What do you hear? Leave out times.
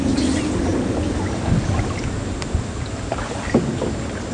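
Small boat moving along a mangrove channel.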